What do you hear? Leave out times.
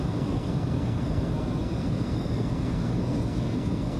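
Jet airliner cabin noise on descent: the engines and the air rushing past the fuselage make a steady, loud low rumble.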